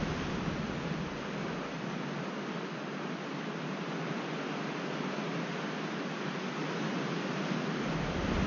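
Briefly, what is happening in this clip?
Steady wash of sea surf.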